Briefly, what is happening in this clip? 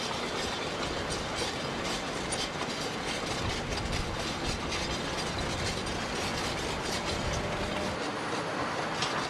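Caterpillar crawler bulldozer running, its diesel engine under a dense, steady clatter of its steel tracks.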